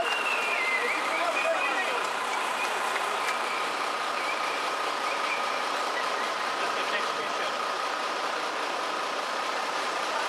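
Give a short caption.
Voices of a crowd of football fans, talking and calling out without clear words, over a steady hum.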